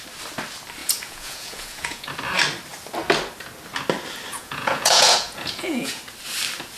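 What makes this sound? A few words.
squeak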